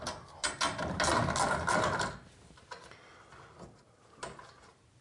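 A 7/16 socket wrench ratcheting in rapid clicks while a fastener on garage door hardware is loosened, for a little under three seconds, followed by a few faint scattered clicks.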